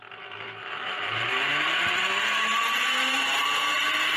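Small 12 V DC motor starting up, driving a bolt-weighted flywheel and a geared DC generator: a motor whine and gear noise that rise in pitch and loudness over about two seconds as the rig spins up, then run steadily.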